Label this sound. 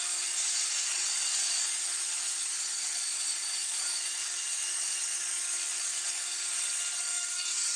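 drill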